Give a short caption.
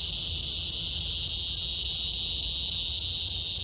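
Steady evening chorus of insects, an unbroken high-pitched shrill that holds level throughout, over a low rumble.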